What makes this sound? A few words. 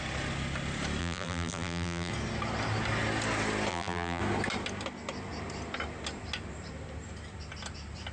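vehicle engine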